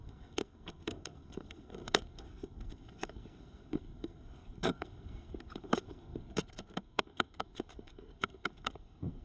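Many irregular sharp taps and clicks, coming faster toward the end, over a steady low wind rumble.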